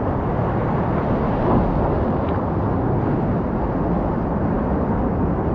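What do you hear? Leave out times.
Whitewater rapid rushing, heard from right inside it on a kayak: a loud, steady wash of churning water, dull and low with little hiss.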